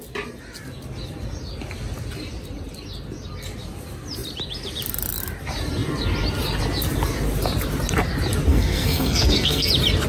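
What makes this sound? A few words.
birds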